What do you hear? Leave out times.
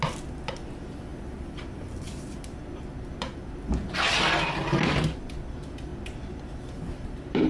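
A metal utensil clinking and scraping against a frying pan and a dinner plate: a few light knocks and taps.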